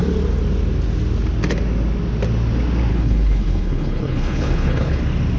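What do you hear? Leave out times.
Street traffic with a steady low engine rumble.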